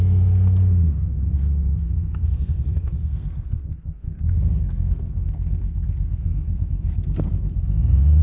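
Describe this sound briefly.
Chevrolet pickup's V8, fitted with a Brian Tooley Racing Truck Norris camshaft and running on the stock GM torque converter, heard from the cab while driving slowly. It runs steadily between three brief pulls where it gets louder and higher.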